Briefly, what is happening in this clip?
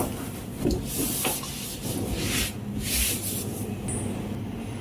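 A cloth wiping the stainless-steel top and control panel of a dishwasher: soft rubbing swishes and light handling knocks.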